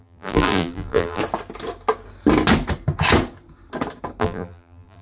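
Pressure cooker lid scraping and clicking against the pot's rim as it is twisted shut and locked, in four short bursts.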